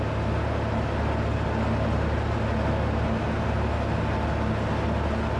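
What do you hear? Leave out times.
Roadtec RX500 cold planer running under load: a steady low diesel drone with the milling drum grinding up asphalt and millings pouring off the conveyor.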